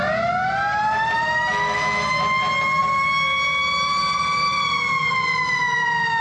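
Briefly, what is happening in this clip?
Fire truck sirens wailing, several overlapping cycles that rise quickly and wind down slowly.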